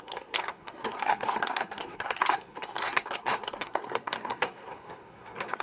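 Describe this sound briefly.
Plastic blister packaging crinkling and clicking in irregular bursts as an action figure is worked out of its box.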